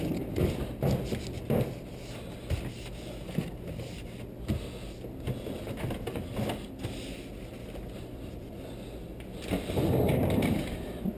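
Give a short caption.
Cleaning and handling sounds at a kitchen counter.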